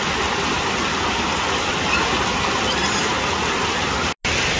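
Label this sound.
rain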